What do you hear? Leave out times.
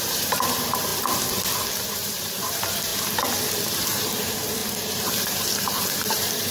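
Chopped onion and garlic sizzling in hot oil in a small saucepan while being stirred with a wooden spatula, sweated to soften without browning. A steady sizzle with scattered sharp clicks.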